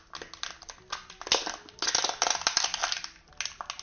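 A surprise-toy wrapper being crinkled and torn open by hand: a run of crackles and clicks, densest about two seconds in.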